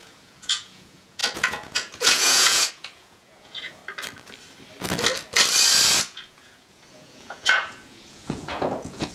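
Cordless drill running in three short bursts of about a second each, backing out the screws that hold the fan cover on the pump's electric motor. Small clicks and knocks of the screws and cover come between the bursts.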